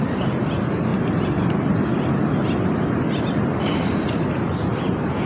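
Steady outdoor background hiss with a faint constant high tone and a few faint short chirps.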